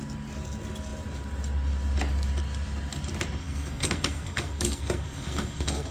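Scattered light clicks and ticks of metal and plastic as a bar-end mirror is screwed into the end of a motorcycle handlebar with a long screwdriver, the clicks coming thickest a little past the middle, over a low steady hum.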